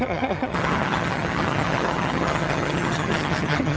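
Busy street background noise: a steady rumble of traffic with a low hum and faint voices. It comes in abruptly under a voice that ends less than a second in.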